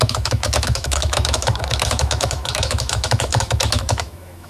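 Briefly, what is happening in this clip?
Continuous typing on an HHKB Pro Classic keyboard with Topre electrostatic capacitive switches: a dense run of muted, bassy keystrokes, broken by a few brief pauses.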